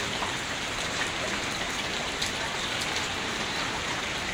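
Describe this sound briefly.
Steady rain falling on garden plants and leaves.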